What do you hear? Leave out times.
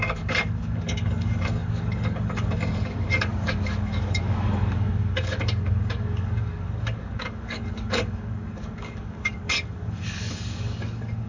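Sharp clicks and taps with short scrapes as a K-member brace spacer is pushed by hand into the hole in the Mustang's frame rail.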